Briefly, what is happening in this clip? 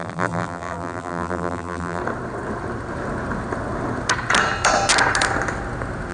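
Skateboard wheels rolling on asphalt, broken by repeated sharp clacks as the board pops, lands and its trucks strike and grind a low metal flat bar, attempt after attempt. A steady low hum runs underneath.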